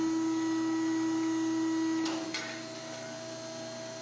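Electric rebar bending machine running with a steady motor hum as its turntable bends a bar, then a click a little over two seconds in as it stops, leaving a fainter hum.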